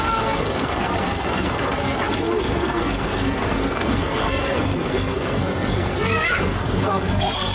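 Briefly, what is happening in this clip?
Crowd of spectators chattering with many overlapping voices over a low, steady engine hum from passing vehicles.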